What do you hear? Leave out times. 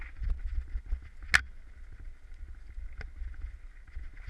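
Mountain bike riding fast down a rocky dirt trail: wind rumbling on the camera's microphone, tyres rolling over dirt and loose stones, and sharp knocks and rattles from the bike hitting rocks.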